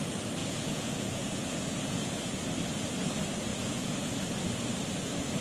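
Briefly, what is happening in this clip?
Floodwater rushing as a loud, steady torrent.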